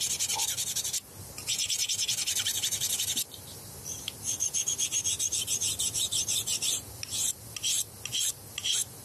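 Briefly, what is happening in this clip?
An Opinel knife's dulled steel blade stroked along a Lansky ceramic pocket hone to bring back its edge, making a dry, hissing scrape with each pass.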